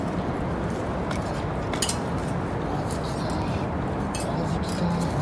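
A just-caught fish and the fishing tackle being handled over a concrete wall: a few short sharp clicks and taps, one about two seconds in and two more near the end, over steady background noise.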